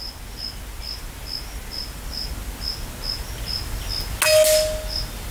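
A single air rifle shot a little under four and a half seconds in: a sharp crack followed by a short ringing tone that fades within about a second. An insect chirps faintly and steadily, about twice a second, throughout.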